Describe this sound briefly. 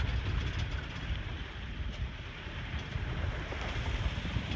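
Truck running over a rough, unpaved road, heard from on board: a steady low engine and road rumble with frequent knocks and rattles from the jolting truck.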